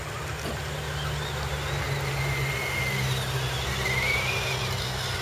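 Electric motors and gearboxes of RC scale crawler trucks whining, the pitch rising and falling a few times over a steady low rumble.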